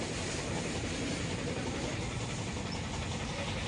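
Steady rumble with a hiss from car-wash machinery running during a vehicle wash.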